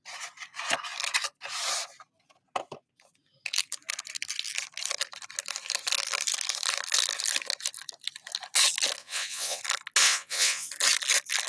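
Panini Origins football card box and pack wrappers being torn open. Short bursts of plastic wrapper ripping and crinkling come first, then a dense stretch of crackling and rustling from about three and a half seconds in.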